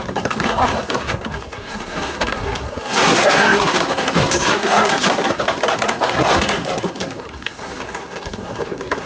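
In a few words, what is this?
plastic tape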